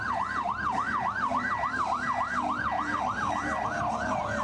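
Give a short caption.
Several vehicle sirens sounding together.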